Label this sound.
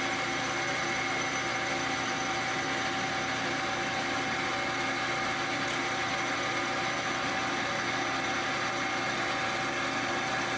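metal lathe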